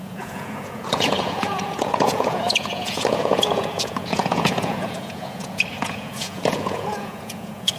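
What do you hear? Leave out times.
Tennis rally on a hard court.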